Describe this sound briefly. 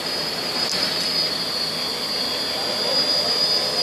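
Quadcopter's electric motors and propellers whining steadily in flight, a high thin tone over a duller hum.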